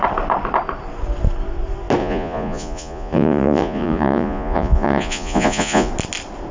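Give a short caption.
Fireworks going off: scattered sharp bangs with stretches of crackling.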